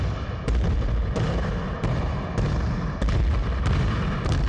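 Basketball dribbled hard on a wooden gym floor: loud booming bounces about every two-thirds of a second.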